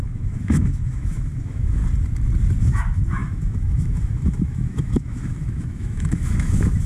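Steady low rumble with a few sharp clicks and knocks as the plastic motorcycle delivery box is unlatched and its lid opened.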